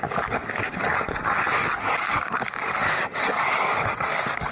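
Loud, close rustling and scraping with small crackles, the sound of the camera being rubbed and shifted right against its microphone.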